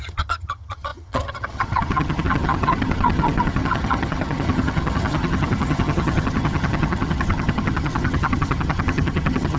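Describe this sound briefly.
Chickens clucking.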